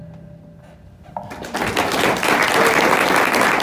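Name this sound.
audience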